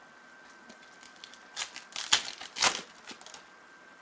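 Trading cards being handled and laid down on a tabletop: a short cluster of sharp snaps and rustles in the second half, with two louder clicks.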